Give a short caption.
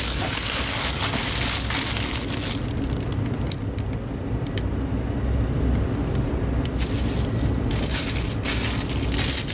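Clear plastic parts bags crinkling and rustling in the hands, with cardboard and foam packing rubbing and scraping as parts are fitted into a box. It comes in irregular bursts with short lulls.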